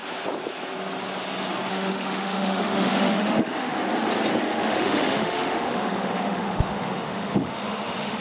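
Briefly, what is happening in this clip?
Heavy diesel truck engines running as trucks drive past.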